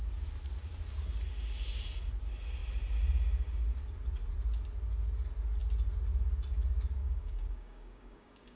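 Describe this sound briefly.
Typing on a computer keyboard.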